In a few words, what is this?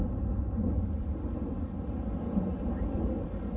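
thunder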